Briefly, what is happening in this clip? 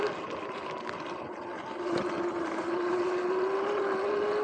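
Sur-Ron X electric dirt bike's motor whining, its pitch climbing with speed and dropping back each time the throttle eases, several times over. Under it, a steady rush of tyre and wind noise on the dirt trail.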